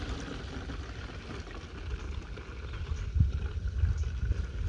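Rice-washing water poured from a bowl through a plastic funnel into a plastic drinking-water bottle: a steady splashing pour, with some of it running over onto the ground. A few low thumps come in the second half.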